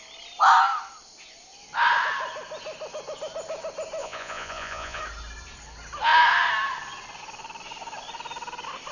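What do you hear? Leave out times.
Fox calling.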